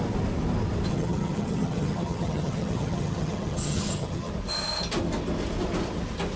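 Tosaden streetcar running with a steady low rumble, broken by two short high hisses about three and a half and four and a half seconds in, the second carrying a thin high tone.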